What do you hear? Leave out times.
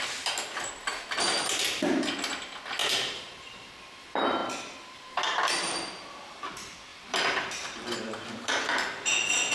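Irregular metallic clanks, clicks and knocks from the steel clamps of a hydraulic butt fusion welding machine as its clamp nuts and jaws are worked by hand.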